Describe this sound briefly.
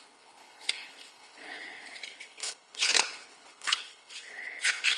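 Small metal clicks and a scrape from a pair of rusty pruning shears as their coil spring, freed of seized rust, is fitted back between the handles.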